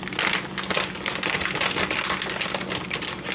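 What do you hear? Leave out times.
Plastic bag of shredded cheddar crinkling as it is handled, in many quick rustles.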